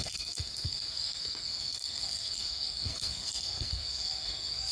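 A steady high-pitched drone of forest insects, with scattered short rustles and clicks of someone moving through the undergrowth.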